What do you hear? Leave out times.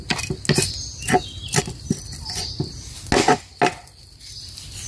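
A cleaver scraping scales off fresh fish on a wooden cutting board.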